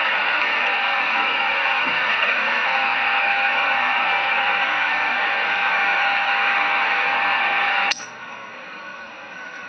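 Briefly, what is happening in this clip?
Non-directional beacon (NDB) heard through a Tecsun PL-660 receiver's speaker, picked up on an active ferrite loop antenna: a steady mid-pitched tone over loud static hiss.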